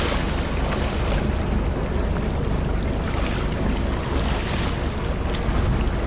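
Wind buffeting the microphone over a low, steady boat rumble, with splashing from a hooked mahi-mahi thrashing at the surface beside the hull.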